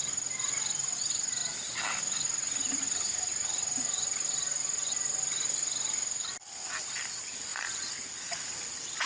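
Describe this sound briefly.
Insects chirping faintly in a steady high-pitched trill, with a few soft ticks. The sound changes abruptly a few times.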